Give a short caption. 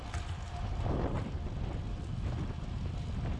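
Wind buffeting the microphone of a camera on a moving bicycle, a steady low rumble.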